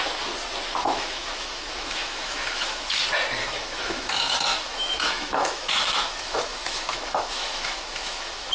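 Irregular metallic clicks and clinks from hands working at the base of a magnet motor to start it, thickest in the middle; no steady running sound.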